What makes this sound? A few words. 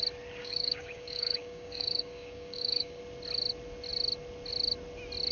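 insect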